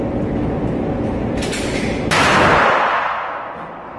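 A single pistol shot about two seconds in, loud and sudden, with a short echo in the indoor range, over a steady background noise.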